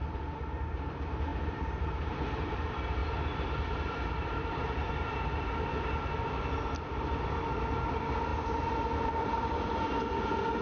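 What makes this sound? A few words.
freight train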